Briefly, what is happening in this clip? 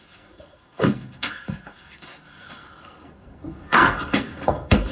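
Rubber boots being pulled on and stamped into place, giving a few dull thuds.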